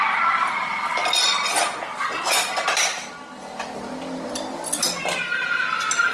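Ceramic tile pieces clinking and knocking together as they are picked up and handled, four sharp clinks between about one and five seconds in.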